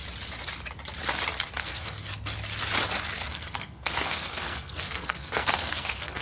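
Aluminium foil crinkling and crumpling as it is folded around a steak by hand and with metal tongs, a continuous run of irregular crackles.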